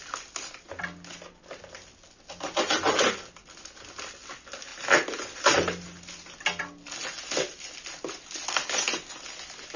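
Plastic packaging wrap crinkling and tearing as a small parcel is unwrapped by hand, in irregular bursts of rustling.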